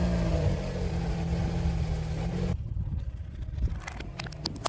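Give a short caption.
A car's engine running as its tyre rolls over and crushes objects on asphalt.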